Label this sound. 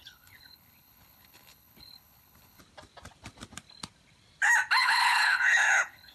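rooster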